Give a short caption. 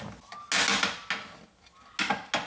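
A string of irregular knocks and clicks.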